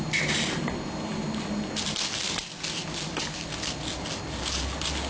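A cat batting and scrabbling at a fluffy toy held in a hand: quick rustles and light clicks, the sharpest about two seconds in.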